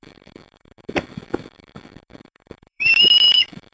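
An eastern osprey gives one high, steady call, lasting under a second, about three seconds in. Before it there is faint rustling and a single tap.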